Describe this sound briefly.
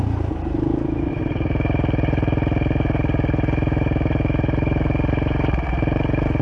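Single-cylinder ATV engine idling steadily.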